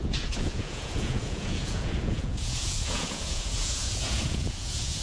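Strong wind buffeting the microphone with an uneven low rumble. From about two seconds in, a steady high hiss joins it.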